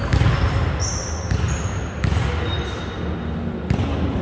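Basketball bouncing on a hardwood gym floor: a few irregular single thuds, not a steady dribble. A couple of short high squeaks come about a second in.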